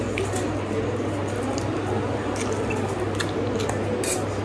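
Close-up eating sounds: instant noodles being slurped and chewed, with scattered short wet smacking clicks over a steady low hum.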